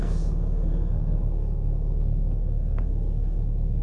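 Steady low rumble of a 2016 Chevrolet Camaro idling, heard from inside the cabin, with one faint click about three seconds in.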